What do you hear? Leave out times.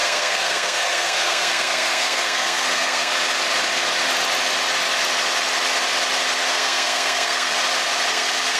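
Single-engine Cessna's piston engine and propeller droning steadily at a constant power setting in level flight, with rushing air noise, heard inside the cabin.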